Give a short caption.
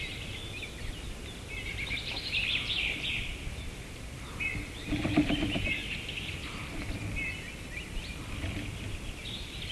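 Small songbirds chirping and trilling in the surrounding forest, scattered high calls over a steady faint background hiss.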